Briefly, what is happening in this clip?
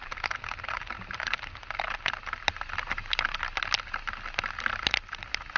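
Heavy rain striking the motorcycle-mounted camera at close range: a dense, irregular crackling patter of drops over a low rumble.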